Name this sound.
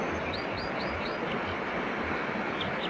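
bird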